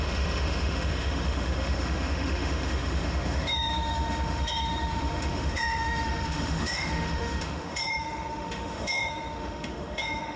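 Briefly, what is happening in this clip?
Norfolk Southern GE Dash 9-40CW diesel locomotives rumbling past a crossing.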